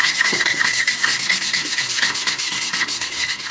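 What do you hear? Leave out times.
Black marker pen rubbing and scratching on flipchart paper in quick, short back-and-forth strokes as a tiger stripe is drawn and filled in.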